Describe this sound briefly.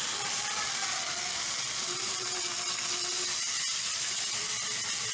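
Masala paste and banana flower sizzling in hot oil in a clay pot, a steady hiss.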